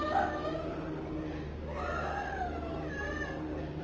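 Eerie horror-attraction ambience: a steady low drone and hum with wavering, wail-like cries that glide up and down, twice.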